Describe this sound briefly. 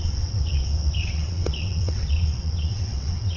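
Insects singing in the summer vegetation.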